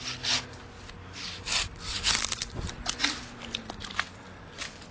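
Silky handsaw cutting white pine, a run of uneven short strokes through the wood.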